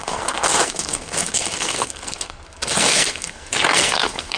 Woignarue, France - Walking on the pebbles
Walking on the pebbles on a shingle beach, near the small city called Ault.